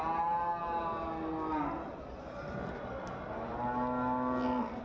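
Murrah buffalo calling twice: two long, steady, low moos of about two seconds each, the second a little lower in pitch.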